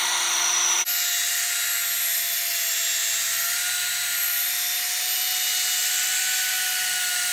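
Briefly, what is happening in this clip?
Electric drill running a 3000-grit sanding pad wet against a plastic headlight lens: a steady motor whine over a gritty hiss.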